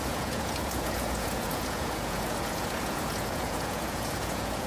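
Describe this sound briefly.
Steady rain falling: an even, unbroken hiss with scattered small drop ticks, over a low rumble.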